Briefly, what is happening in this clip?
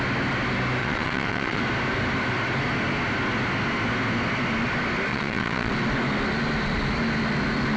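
A quadcopter's electric motors and propellers, heard up close through its onboard camera, running loud and steady, their pitch wavering slightly as the motors speed up and slow down.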